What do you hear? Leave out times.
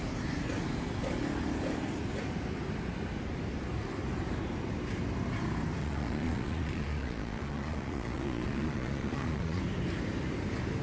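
Dense city street traffic, mostly motorbikes and scooters with some cars: a steady mix of small engines and tyre noise as they stream past.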